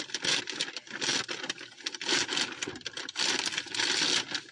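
A bag crinkling and tearing in irregular bursts as it is pulled open by hand, without a knife.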